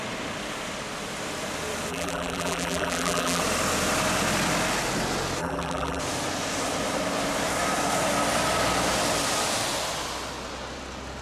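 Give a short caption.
Road traffic.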